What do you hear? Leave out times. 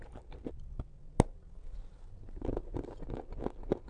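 Close-miked biting and chewing of dry white edible clay: repeated sharp crunches and crumbling snaps as chunks are bitten off and chewed.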